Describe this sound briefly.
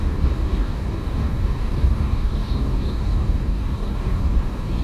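Wind buffeting an action camera's built-in microphone, a steady low rumble, with a few faint high chirps.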